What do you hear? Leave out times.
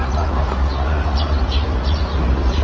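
Outdoor garden ambience: small birds chirping in short, quick falling notes over a faint low rumble.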